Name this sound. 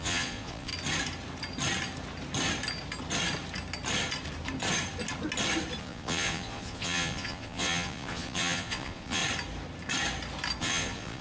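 metal clink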